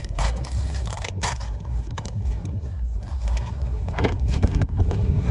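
Pocky snack bag crinkling and crackling as it is pulled open, over the low steady rumble of a car. A few louder knocks come near the end as the camera falls.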